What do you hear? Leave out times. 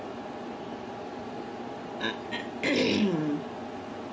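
Steady room hum and hiss.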